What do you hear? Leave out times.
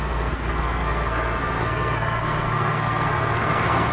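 Interior sound of an Odakyu 1000-series electric commuter car: steady hum of the air conditioning and onboard equipment, loud throughout.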